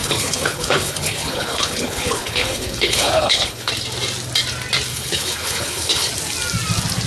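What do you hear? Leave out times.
Egg sizzling in a wok as it is stirred with a metal ladle, the ladle scraping and clinking sharply against the wok many times at an uneven pace, over a steady low hum.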